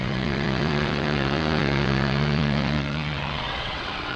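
Cars driving past on a wet road: a steady engine drone that holds for about three seconds and then fades, over a hiss of tyres.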